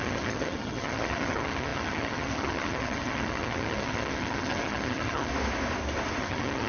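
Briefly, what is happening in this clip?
Steady rumbling hiss of background kitchen noise, with a few faint knife taps on a cutting board.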